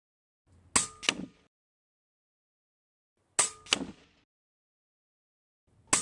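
Taipan Veteran Long regulated bullpup PCP air rifle fired three times, about two and a half seconds apart. Each sharp shot is followed about a third of a second later by the smack of the pellet hitting the downrange target.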